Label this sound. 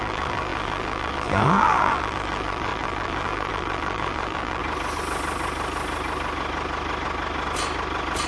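engine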